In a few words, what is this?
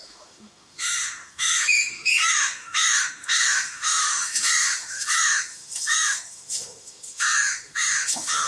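crow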